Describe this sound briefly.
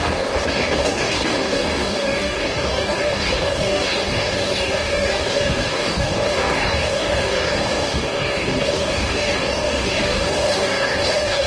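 Empty ethanol tank cars of a freight train rolling past at steady speed, wheels clicking over the rail joints, with a steady whine running under the rumble.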